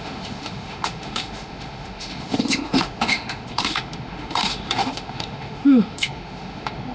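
Eating sounds: a plastic spoon clicking and scraping in a takeaway bowl, with chewing and mouth clicks scattered through, and a brief falling hum from the eater about five and a half seconds in.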